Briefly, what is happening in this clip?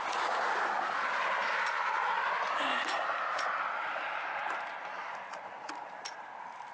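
Cordless drill running against a steel roof panel, driving a screw.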